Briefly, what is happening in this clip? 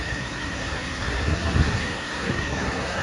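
Typhoon wind and heavy rain: a steady roar with surging gusts, over several short clips.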